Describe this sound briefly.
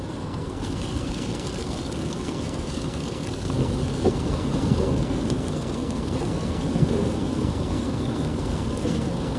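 BMW 7 Series E38 740 being driven, heard from inside the cabin: a steady low rumble of engine and road noise.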